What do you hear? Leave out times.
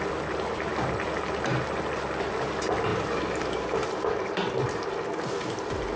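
Beef stew boiling in a stainless steel pot, a steady bubbling.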